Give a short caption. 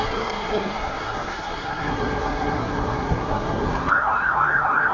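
Emergency-vehicle sirens across several cuts.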